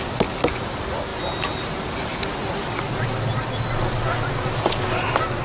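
Insects chirping faintly outdoors, a high pulse repeating about four times a second, with a few sharp clicks in the first two seconds.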